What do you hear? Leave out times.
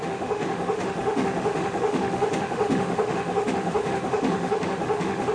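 Kromhout 2H3 two-cylinder marine diesel engine running under way, its exhaust stack giving a steady rhythmic chuffing beat.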